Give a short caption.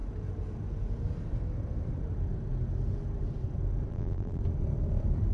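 Car driving along a town street, heard from inside the cabin.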